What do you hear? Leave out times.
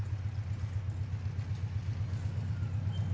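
Miniature park train's locomotive approaching: a steady low engine hum that grows louder as it nears.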